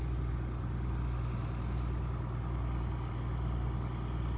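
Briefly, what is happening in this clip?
Steady low hum of a moored 499-ton fisheries patrol ship's onboard machinery running at a constant idle.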